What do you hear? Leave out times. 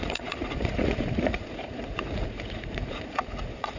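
Mountain bike riding down a rocky trail.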